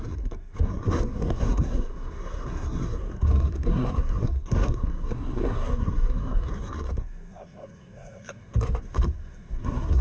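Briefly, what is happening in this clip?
Onboard sound of a Traxxas Slash RC truck driving over rough pavement: its electric motor and drivetrain whine rises and falls with the throttle over a heavy rumble of tires and chassis.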